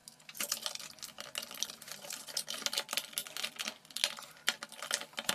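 Screwdriver prying at the plastic housing of a BMW E90 ashtray and lighter socket, a run of small irregular plastic clicks and scrapes.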